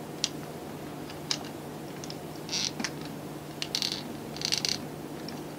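Small screwdriver working the terminals of a water heater switch: a few sharp clicks of metal on metal and plastic, then short scratchy rasps about three, four and five seconds in, over a faint steady hum.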